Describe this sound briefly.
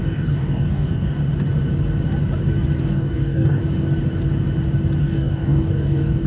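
Airliner cabin noise while taxiing: the jet engines run at idle, giving a steady deep rumble with a constant hum that holds unchanged throughout.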